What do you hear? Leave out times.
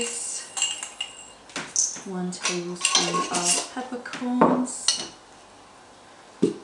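Kitchenware being handled: a spoon clinks against a mug and jars knock on a wooden bench.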